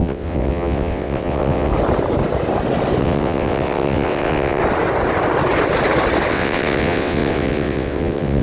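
North Sea surf breaking and washing up a sandy beach, with wind rumbling on the microphone. The hiss of the surf swells about halfway through.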